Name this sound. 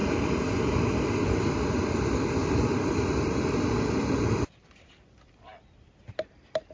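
rushing noise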